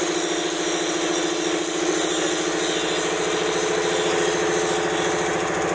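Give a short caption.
High-pressure multi-cylinder piston air compressor, driven by an electric motor, running loud and steady with an even mechanical hum.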